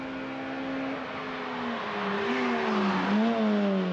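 Rally car driving past at speed, its engine note falling and wavering through throttle and gear changes, loudest about three seconds in as it goes by.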